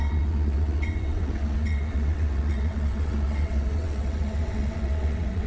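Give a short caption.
Diesel freight locomotives approaching and passing with a deep engine rumble that builds throughout.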